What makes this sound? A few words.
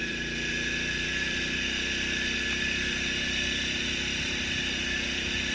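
ATV engine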